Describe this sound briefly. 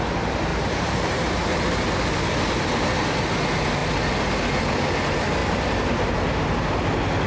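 Diesel engines of parked semi trucks idling: a steady low rumble with hiss over it.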